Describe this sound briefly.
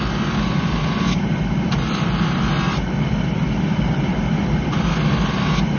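Motor-driven grinding wheel running with a steady low hum.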